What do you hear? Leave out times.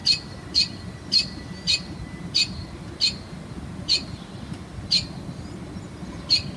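Barn swallow chirping.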